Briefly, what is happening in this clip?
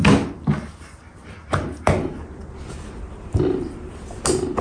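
Kitchen handling sounds: a handful of sharp knocks and clatters of a knife and cutting board on a wooden table.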